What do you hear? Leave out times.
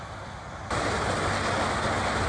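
Claas Lexion 760 TerraTrac combine harvesting maize: a steady engine and threshing roar with a low hum under it, growing louder as the machine approaches.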